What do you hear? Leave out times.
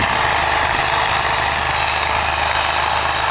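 Ford utility tractor's engine running steadily while it pulls a row cultivator through tilled soil. The engine note jumps abruptly in level and pitch a few times, louder and higher at some moments, deeper and quieter at others.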